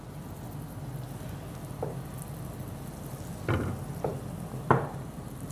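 Lachha paratha frying in ghee in a pan on a gas stove, with a steady sizzle. A few short, sharp knocks sound over the second half, the loudest near the end.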